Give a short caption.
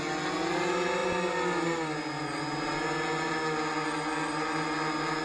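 Motors and propellers of a VTOL fixed-wing model plane in flight.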